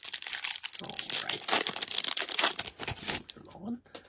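A Topps Stadium Club card pack's plastic wrapper being torn open and crinkled in the hands: a dense crackling of many small clicks lasting about three seconds.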